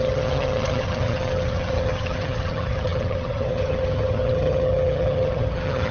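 Honda Rubicon 500 ATV's single-cylinder engine running steadily under load, a constant whine riding over its low rumble, swelling briefly about four and a half seconds in and again near the end.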